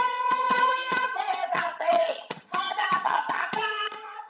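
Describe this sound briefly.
A woman singing through a handheld megaphone.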